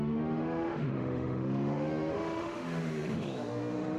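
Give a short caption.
Sport motorcycles accelerating hard through corners and passing one after another, engine pitch climbing and dropping back with each gear change.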